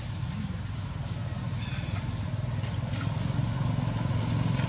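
An engine running steadily with a low, fast-pulsing hum that grows slightly louder toward the end.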